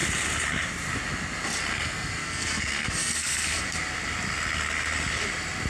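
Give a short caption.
Forestry harvester's engine running steadily.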